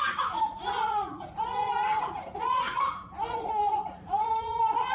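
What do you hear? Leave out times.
Babies laughing hard, in one high-pitched laughing fit after another.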